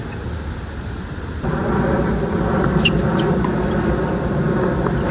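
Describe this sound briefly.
Tennis ball struck by rackets during a doubles rally: sharp pops at uneven intervals.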